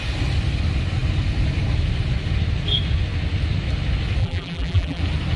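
Steady low rumble of a bus engine and road noise, heard from inside the moving bus. A brief high chirp sounds about three seconds in.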